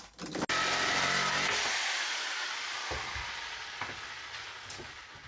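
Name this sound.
hammer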